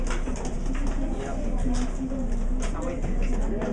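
Overlapping, indistinct chatter of many students talking at once in small groups, with no single voice standing out.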